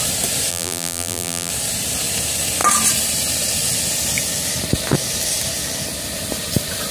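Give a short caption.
Vegetables frying in hot oil in a wok, with a steady sizzle.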